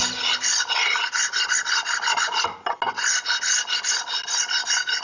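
Metal scraper scraping the flat face of a steel straightedge: quick rasping strokes, several a second, with a short break about two and a half seconds in and a faint metallic ring under the strokes. This is surface scraping to take down high spots and bring the face flat.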